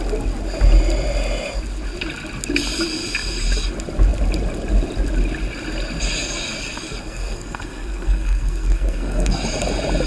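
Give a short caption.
Underwater sound picked up through a camera housing: a steady low rumble of water moving past.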